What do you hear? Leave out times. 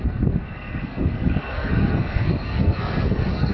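DHL Boeing 757-236 SF freighter on landing approach passing close by: the rumble of its Rolls-Royce RB211 turbofan engines with a whining tone that builds.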